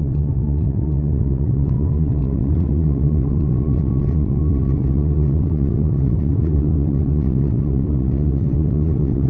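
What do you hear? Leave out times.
Airbus A330 jet engines spooling up to takeoff thrust, heard from inside the cabin.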